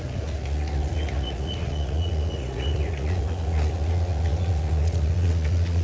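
Outdoor background sound: a steady low hum that slowly grows louder, with faint scattered clicks and a thin high note held for about two seconds near the start.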